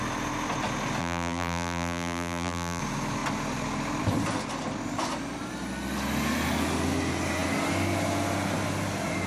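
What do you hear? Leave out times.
Side-loader garbage truck working: its diesel engine runs steadily while the hydraulic arm lifts and tips a wheelie bin.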